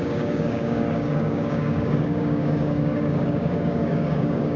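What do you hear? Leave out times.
Several dirt bike engines revving hard at racing speed, overlapping and rising and falling.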